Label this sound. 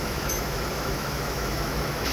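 mechanical hum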